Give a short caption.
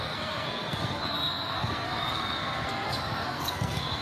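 Din of a busy indoor volleyball hall: balls being hit and bouncing on many courts, with sneaker squeaks on the sport court and a background murmur of voices, all echoing in the large hall.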